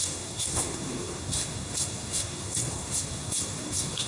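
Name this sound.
face massage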